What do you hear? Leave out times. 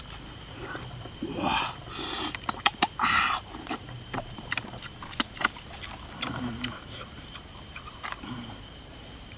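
A person eating cooked snails.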